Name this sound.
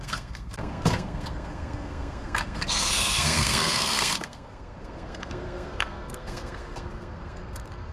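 cordless drill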